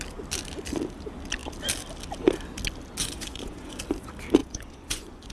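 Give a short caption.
Irregular clicks and crunches: wooden chopsticks tapping and scraping on ceramic plates of M&M's, with the candy-coated chocolates being chewed.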